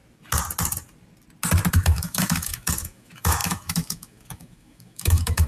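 Computer keyboard typing: quick runs of keystroke clicks in four short bursts, with brief pauses between them.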